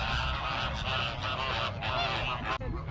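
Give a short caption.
A flock of flamingos honking, many goose-like calls overlapping in a dense chorus.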